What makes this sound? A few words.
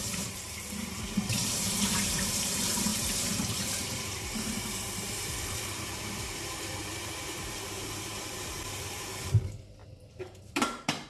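water tap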